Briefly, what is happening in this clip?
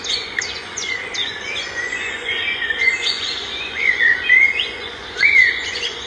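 Small birds chirping and twittering, many short calls and quick trills one after another, over a faint steady background noise.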